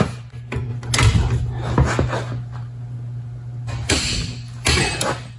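Scattered clicks and knocks of hand tools being handled on a concrete shop floor, a few light ones first and then three sharper knocks in the second half, over a faint steady hum.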